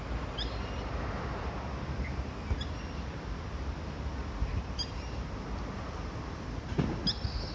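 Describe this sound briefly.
Juvenile common moorhens peeping.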